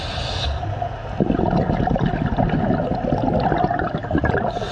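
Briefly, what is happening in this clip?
A scuba diver breathing through a regulator underwater.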